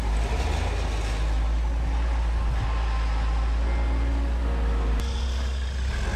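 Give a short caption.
1985 Toyota pickup's engine working the truck through deep snow, its tyres spinning.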